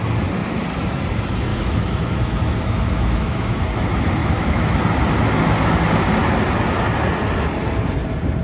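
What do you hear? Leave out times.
Large diesel farm tractors driving past one after another.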